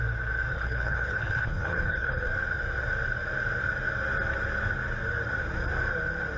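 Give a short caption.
Off-road trial vehicle's engine running steadily as it is driven over rocky ground, heard from inside the cabin, with a steady high whine over it.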